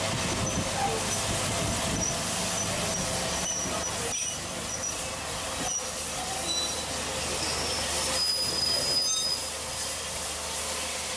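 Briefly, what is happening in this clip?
Bulleid Battle of Britain class steam locomotive and its train.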